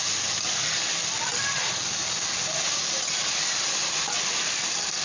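Okra, potato and small fish sizzling in oil in a kadai while a spatula stirs it, with a few sharp clicks of the spatula against the pan. The cooking water has boiled off, so the curry is frying dry.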